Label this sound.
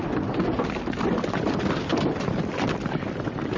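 vehicle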